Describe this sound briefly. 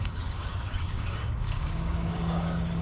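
Low, irregular wind rumble on the microphone.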